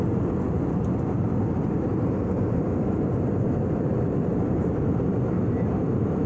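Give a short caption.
Steady jet airliner cabin noise in cruise flight, a low, even rumble and rush of engines and airflow.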